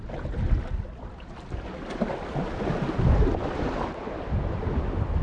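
Sea waves washing and splashing in among concrete tetrapod blocks, swelling louder about three seconds in, with wind buffeting the microphone.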